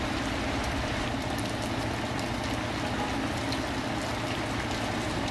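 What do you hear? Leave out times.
Steady rain falling on a wet city street and pavement, an even hiss of drops.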